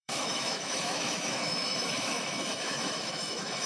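Boeing-Saab T-7A Red Hawk's General Electric F404 afterburning turbofan running steadily on the ground: a thin high whine over a broad, even rush. It cuts in a moment after the start.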